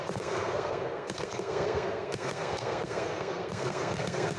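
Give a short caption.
Fireworks display: many shells bursting in quick succession.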